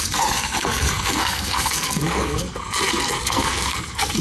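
Water sloshing and trickling, broken by scattered small knocks and rustles.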